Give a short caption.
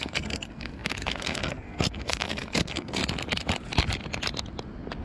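Close handling noise of fishing tackle.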